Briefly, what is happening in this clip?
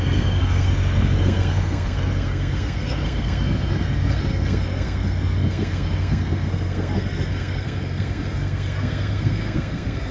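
Soviet-built M62 'Gagarin' diesel locomotive's two-stroke V12 engine running under load as it hauls a train of tank wagons past, with the wagons' wheels rolling over the rails.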